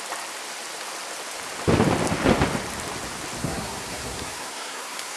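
Steady rain with a roll of thunder that swells about one and a half seconds in and rumbles for around three seconds before fading back to the rain.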